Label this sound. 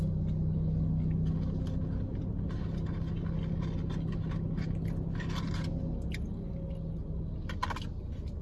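motor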